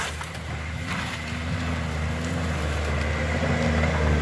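Toyota Hilux Surf engine working as the SUV climbs a snowy, rutted track, getting steadily louder as it comes closer.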